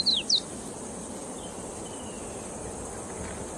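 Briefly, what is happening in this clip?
Steady high-pitched drone of insects in dry bush.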